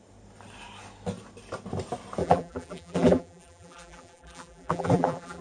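Paper and cardboard packaging rustling and crinkling as a laptop is lifted from its molded pulp tray and handled in its paper sleeve, in several short spells of handling noise, the loudest about three seconds in.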